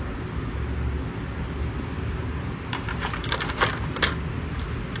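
A quick run of small plastic clicks and rattles about three to four seconds in, as the yellow dipstick cap is pushed and twisted into the oil fill tube of a Briggs & Stratton Intek engine. A steady low hum runs underneath.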